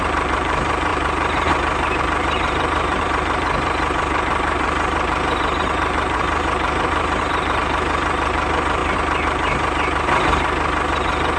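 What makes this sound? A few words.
toy tractor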